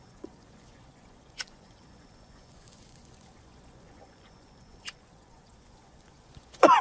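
A few faint clicks as a cigarette is lit, then a person coughing twice near the end, choking on the smoke of the first drag.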